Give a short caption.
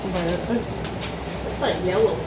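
Kitchen clatter of pans and utensils: a few sharp knocks.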